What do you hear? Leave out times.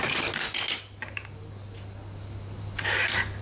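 Plastic and wooden pieces of a children's toy tool set clattering and clicking as they are handled and set down.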